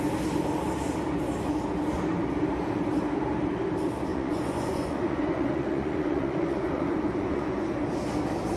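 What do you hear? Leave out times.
Inside an MTR Tsuen Wan Line M-Train (Hong Kong metro train) car running at speed through the tunnel: a steady, loud roar of wheels on rail with a constant low hum.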